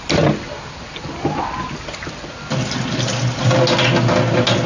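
A brief loud knock just after the start. Then, about two and a half seconds in, a kitchen tap starts running and water splashes steadily into a stainless steel sink.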